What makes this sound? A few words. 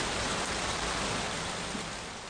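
rain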